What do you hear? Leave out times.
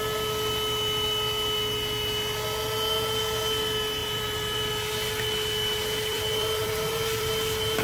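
Voroly 12 V handheld car vacuum cleaner switched on.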